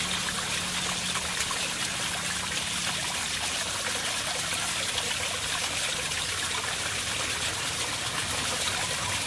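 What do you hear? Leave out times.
Water trickling steadily through an aquaponics system.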